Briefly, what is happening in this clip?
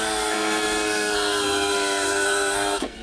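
Aerosol can of expanding polyurethane foam spraying.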